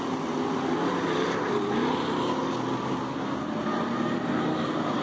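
Several stock car engines running hard as the cars race around the oval, a loud continuous racket with pitch rising and falling as they rev.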